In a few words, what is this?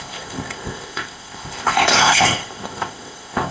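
metal clatter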